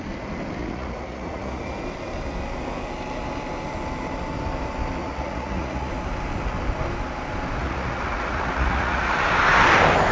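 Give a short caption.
Wind and road rumble on the camera's microphone while riding a Ninebot One electric unicycle along a paved road, slowly building in level.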